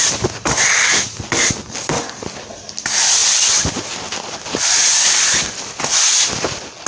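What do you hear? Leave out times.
Broom sweeping a concrete shop floor.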